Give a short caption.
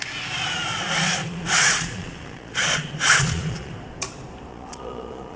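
Cordless drill-driver running in short bursts as it drives the fixing screws of a twin wall socket's faceplate into its back box.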